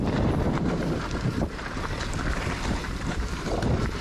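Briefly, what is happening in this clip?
Wind buffeting the camera microphone and tyres rolling over a dirt trail as a Giant Reign E electric mountain bike descends, with the bike rattling over bumps.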